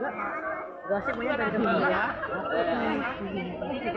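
Group of young students talking over one another: overlapping chatter.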